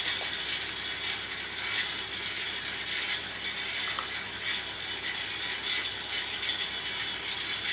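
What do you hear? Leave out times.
Toyota Land Cruiser's engine idling with a steady mechanical rattle and hiss as the 4x4 creeps slowly backward.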